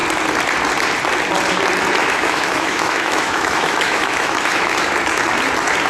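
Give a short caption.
Audience applauding steadily, a dense even clapping that holds through the whole stretch, with voices in the crowd beneath it.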